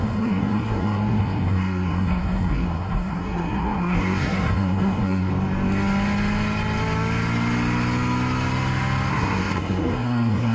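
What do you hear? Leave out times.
Nissan S13's SR20DET turbocharged four-cylinder engine driven hard on a race circuit, its note rising and falling repeatedly as the car accelerates and slows.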